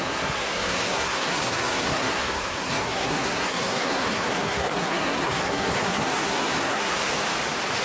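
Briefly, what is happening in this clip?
Ocean surf breaking on a sandy beach.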